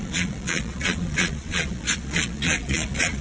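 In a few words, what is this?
paintbrush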